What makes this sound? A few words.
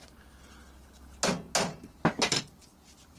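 metal parts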